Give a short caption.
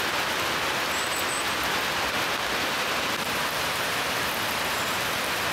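Light rain falling on forest foliage: a soft, steady hiss with scattered faint drop ticks.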